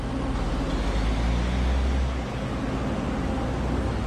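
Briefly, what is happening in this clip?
Taiwan Railway DR1000-series diesel multiple unit's engines running with a steady low hum.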